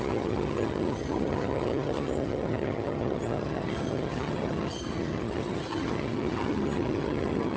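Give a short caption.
Freight train of covered hoppers and tank cars rolling steadily past close by, a loud, even rumble of steel wheels on rail with clicking as the wheels cross the rail joints.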